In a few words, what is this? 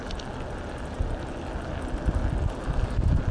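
wind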